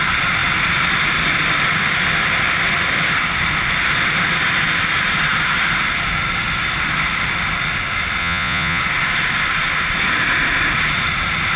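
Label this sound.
wind noise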